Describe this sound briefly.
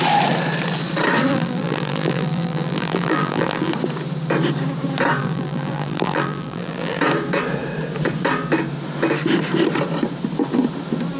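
Honeybees buzzing in a steady low hum around an open hive, with irregular sharp clicks and knocks of hive equipment being handled.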